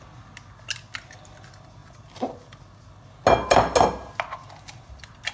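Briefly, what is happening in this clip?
Hen's eggs being cracked open by hand.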